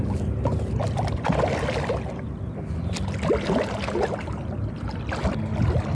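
Hooked sturgeon thrashing at the lake surface close to the bank, sloshing and splashing the water. The splashing is faint, with a few sharper splashes and a longer burst of splashing near the end.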